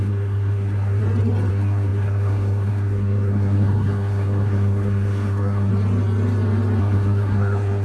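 Honeybee colony buzzing on its fresh comb inside an open hive: a steady, unbroken hum with a slightly wavering higher buzz over it.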